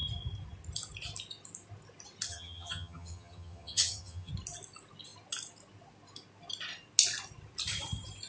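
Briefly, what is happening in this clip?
Eating rice and chicken curry by hand, heard close: wet chewing, lip smacks and squishy clicks in an irregular string.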